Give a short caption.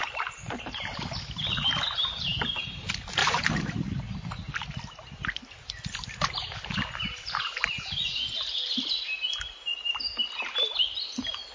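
Canoe being paddled: irregular short splashes and drips of water off the paddle, with small knocks.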